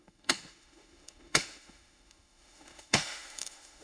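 Three sharp chopping blows of a tool into a birch trunk, about a second or a second and a half apart, each with a short ring.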